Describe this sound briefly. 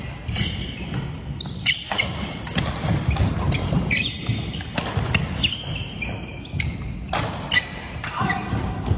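Badminton doubles rally: rackets striking the shuttlecock again and again, with sneakers squeaking and thudding on the wooden court floor.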